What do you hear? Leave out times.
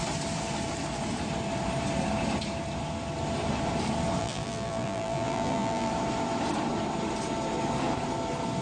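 Concrete mixer with pump running.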